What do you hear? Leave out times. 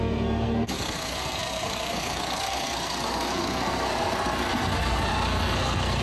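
John Deere tractor engine running.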